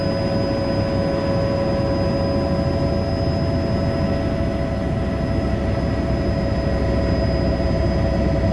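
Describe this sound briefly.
Helicopter heard from inside the cabin: a steady engine drone with several constant high whining tones.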